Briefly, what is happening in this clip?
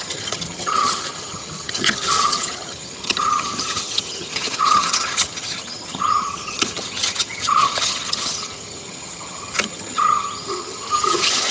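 Outdoor ambience.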